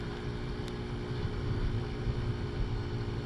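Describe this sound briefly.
AJS Tempest Scrambler's 125 cc single-cylinder engine running steadily at road speed, with wind rush, its ignition timing set half advanced.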